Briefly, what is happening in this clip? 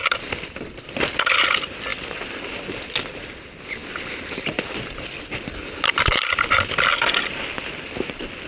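Mountain bike going through snow and brush: irregular bursts of crunching and scraping as tyres break through the snow and branches brush past the bike and helmet camera.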